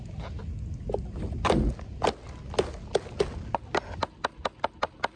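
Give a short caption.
Chopping strikes on a wooden board: scattered single chops.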